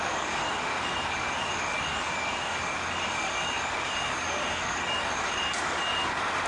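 Vehicle backup alarm beeping steadily, about two beeps a second, over the steady rumble of heavy machinery, with one sharp click about five and a half seconds in.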